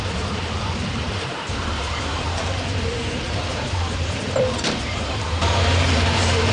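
Steady low rumble of gym room ambience, growing louder in the last second or so, with two light clicks about four and a half seconds in.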